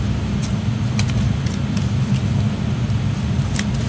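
A few faint clicks of trading cards and rigid plastic top loaders being handled, over a steady low hum.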